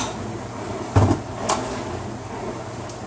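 Metal spoon tapped against a stainless steel skillet to knock off solid coconut oil, a fast run of light clicks at the start. About a second in comes a single dull thump, then a lighter click.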